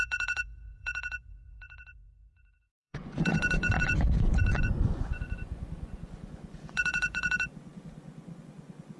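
Smartphone alarm beeping in quick groups of four, the first group trailing off in fading repeats. About two and a half seconds in, rustling and handling noise breaks in over the beeps, and one more group of four beeps comes near the end.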